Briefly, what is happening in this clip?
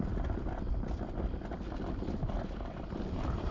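Electric mountain bike descending a dirt forest trail at speed: a heavy wind rumble on the handlebar camera's microphone, with tyre noise and frequent sharp rattles and clicks from the bike over the rough ground.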